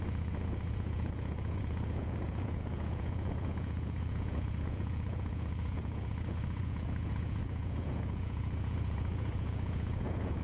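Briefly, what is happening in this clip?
Harley-Davidson motorcycle's V-twin engine running steadily while riding along a street.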